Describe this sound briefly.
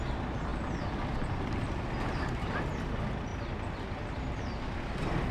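A Mercedes-Benz box van's engine running at low revs as the van rolls slowly up to a shallow ford.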